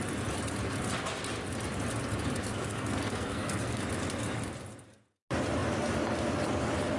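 Commercial kitchen background noise: a steady mechanical hum with small clicks and clatter. It fades out about four and a half seconds in and comes back after half a second of silence.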